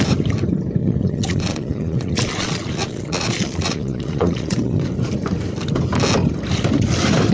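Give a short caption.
Outrigger fishing boat (banca) on open sea: a steady low rumble of water and wind around the hull, broken by a few short splashes or knocks.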